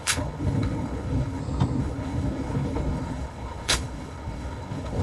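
Thetford two-burner gas hob burner lit but sputtering, with air still in the gas supply line: a low, uneven flame noise broken by two sharp pops, about three and a half seconds apart.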